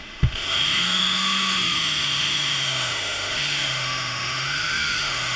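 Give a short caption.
Top-handle chainsaw cutting maple limbs: two short revs.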